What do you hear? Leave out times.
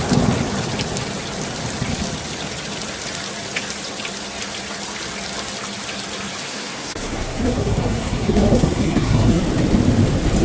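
Heavy rain falling steadily with rolls of thunder.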